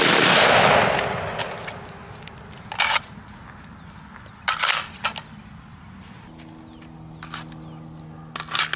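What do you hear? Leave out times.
Daniel Defense MK18 short-barrelled 5.56 carbine firing.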